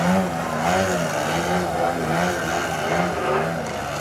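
Engine and propeller of an Edge 540 radio-controlled aerobatic model plane hovering nose-up, its pitch wavering up and down about twice a second as it holds the hover.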